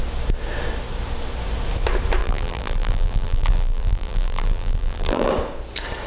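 Modular-plug crimp tool clicking as its stripping blade cuts and strips the jacket off a flat six-wire LocoNet cable, with scattered sharp clicks and handling noise and a louder rasp about five seconds in.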